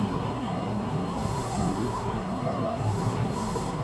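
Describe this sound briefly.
Electric commuter train running out of a station, heard from inside the front car: a steady rumble of wheels on rail with a few sharp clicks over rail joints and points.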